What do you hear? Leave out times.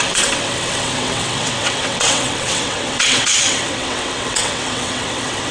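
Small screwdriver clicking and tapping against the screws and black plastic base of a Dell Inspiron 3521 laptop as the bottom panel's screws are undone.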